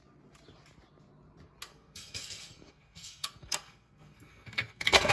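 Handling noise: a string of sharp clicks and short scraping rubs, the loudest a scrape near the end.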